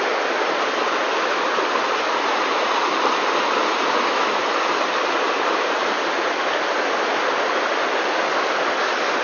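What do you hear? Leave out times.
Steady rushing of water pouring over a small waterfall, an even hiss with no rhythm.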